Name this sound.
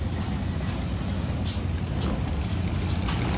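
motorcycle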